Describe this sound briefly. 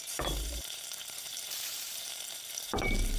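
Butter sizzling as it melts in a miniature frying pan: a steady frying hiss.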